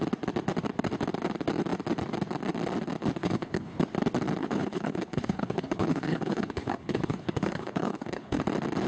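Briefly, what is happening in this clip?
Fireworks display: aerial shells bursting in a dense, unbroken barrage of rapid bangs and crackle.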